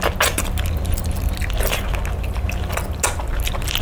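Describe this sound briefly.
Close-miked eating of chicken in gravy by hand.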